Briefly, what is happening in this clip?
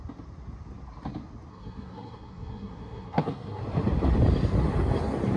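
A train passing on the rails.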